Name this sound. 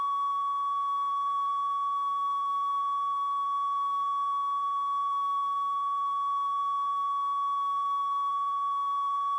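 test tone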